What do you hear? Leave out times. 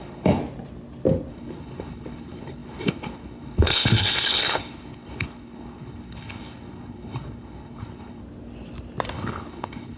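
Hands handling slime and plastic slime jars: scattered sharp clicks, pops and taps at irregular times.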